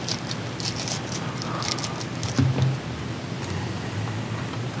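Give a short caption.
Trading cards being handled and swapped.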